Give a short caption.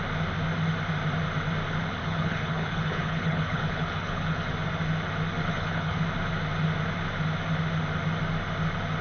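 ATR 72-600's Pratt & Whitney PW127 turboprops and six-blade propellers droning steadily in flight, heard from inside the cockpit as a low hum under a constant rush of airflow noise.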